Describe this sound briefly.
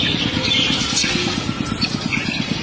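A small engine running steadily with a fast, even pulse, with several short, higher-pitched sounds over it.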